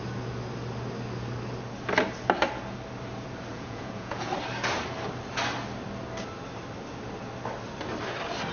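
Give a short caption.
Kitchen handling sounds of metal baking trays: scattered knocks and clicks over a steady low electrical hum.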